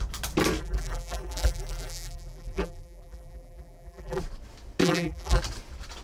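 A shrink-wrapped trading-card box handled on a tabletop: a string of knocks and plastic rustles as it is set down and its wrap is slit with a box cutter, with a quieter pause partway through.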